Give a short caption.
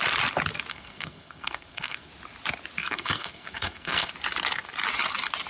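Plastic bags and packaging crinkling as they are handled, in irregular bursts, with small clicks and knocks of objects against plastic.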